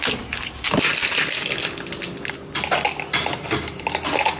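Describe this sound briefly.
Close crackling and crunching from a caramelized-biscuit or dark-chocolate snack.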